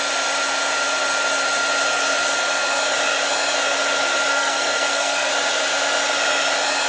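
Hair dryer running steadily, with an even rush of air and a constant motor whine, drying freshly applied chalk paste on a transfer.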